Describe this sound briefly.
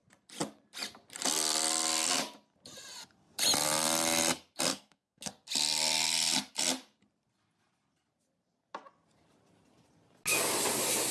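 A cordless drill driving screws into wood in a series of short whirring bursts, its pitch rising and falling with each.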